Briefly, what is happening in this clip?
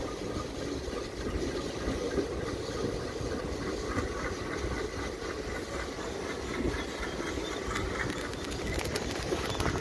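Passenger train leaving a station, heard from an open coach doorway: the steady running noise of the coaches on the rails.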